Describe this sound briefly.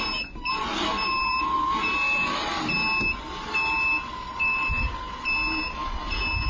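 Toy RC tractor-trailer dump truck reversing.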